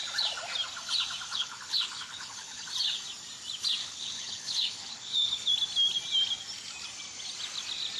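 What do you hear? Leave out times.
Songbirds singing and calling.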